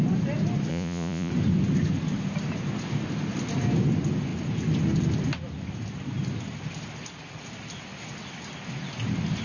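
Heavy rain pouring, with many fine drip ticks and a deep low rumble that is loudest in the first half and drops away about halfway through.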